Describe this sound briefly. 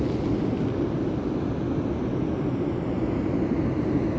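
Steady rush of surf breaking on a sandy beach.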